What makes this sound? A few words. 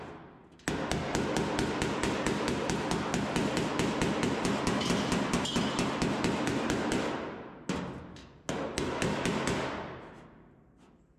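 metal slapper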